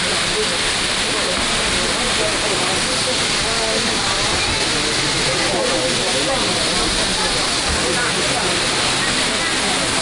五峰旗瀑布, Jiaoxi Township, Yilan County - waterfall
waterfall, Tourists
Binaural recordings
Sony PCM D100+ Soundman OKM II
18 November, ~11:00